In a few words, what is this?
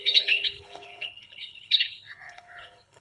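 bird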